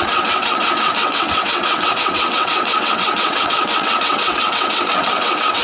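Fiat tractor's diesel engine running steadily as it pulls a trolley loaded with soil, with a fast even chatter and a steady high whine over it.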